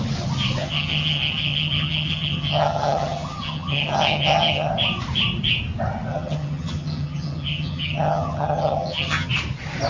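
Birds chirping: a fast run of high chirps early on, then shorter groups of chirps, with lower-pitched calls in between, over a steady low hum.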